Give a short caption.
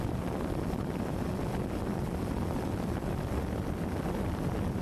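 Quadcopter drone's motors and propellers buzzing steadily as it hovers, heard through its onboard camera's microphone.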